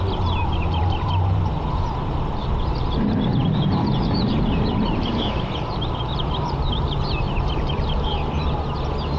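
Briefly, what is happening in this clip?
Small birds chirping again and again over the steady low rumble of an automated side-loader garbage truck's engine.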